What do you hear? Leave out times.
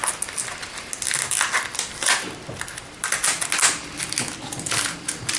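Plastic shrink wrap being slit with a pocket knife and peeled off a tarot card box: irregular crinkling and tearing.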